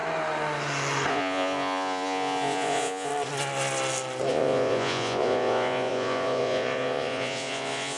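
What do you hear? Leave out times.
Open-wheel formula race car engine at racing revs.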